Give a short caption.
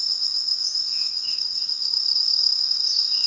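Steady, high-pitched chorus of insects, crickets or cicadas, in wild forest scrub.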